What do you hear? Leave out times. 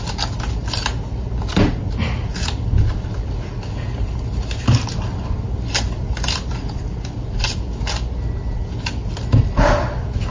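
Folded paper model being handled: scattered light clicks, taps and rustles as the paper frame and prism pieces are flexed, pulled apart and set down on a cutting mat.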